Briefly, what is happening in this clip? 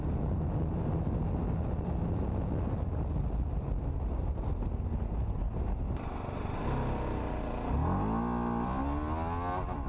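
TVS Apache RR 310's 313 cc liquid-cooled single-cylinder engine running hard at speed, heard from the rider's seat with wind rushing over the microphone.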